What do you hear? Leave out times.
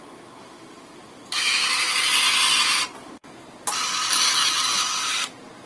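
Homemade retractable landing gear for an RC Nord 2501 Noratlas model, cycled up and down by its small electric motor and gear drive.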